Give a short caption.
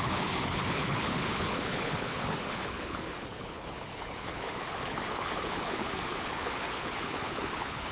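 Ocean waves washing onto a shore.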